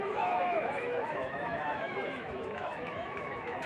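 Several voices shouting and calling over one another from onlookers at a rugby sevens match, a busy, overlapping hubbub with no single clear speaker.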